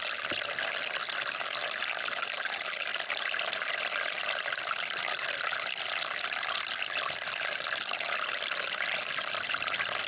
Soundscapes > Nature
Insane Pointy Marble stream
waterstream, trickle, river, drops, stream, water